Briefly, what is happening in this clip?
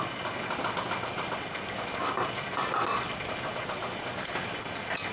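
Chopped aloe vera gel and herbs sizzling on low heat in coconut oil in a kadhai, a steady soft hiss with a few sharp clicks and pops.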